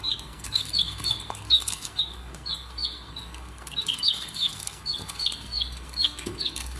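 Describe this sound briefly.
Four-day-old chicks peeping, a near-continuous run of rapid, high-pitched peeps, each falling in pitch, with a few short clicks among them.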